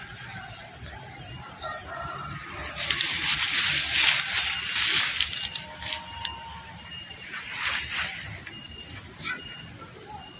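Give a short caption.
Rural outdoor ambience: insects buzzing steadily at a high pitch, with small birds chirping over and over and a rooster crowing.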